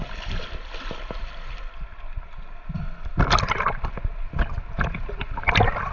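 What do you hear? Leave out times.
Water sloshing and gurgling in irregular surges.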